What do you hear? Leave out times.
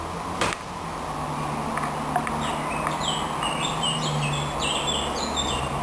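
Songbirds singing in the surrounding trees.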